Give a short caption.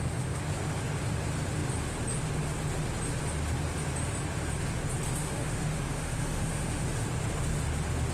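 Scania Enviro400 MMC double-decker bus running, heard from inside the upper deck: a steady engine hum with road noise.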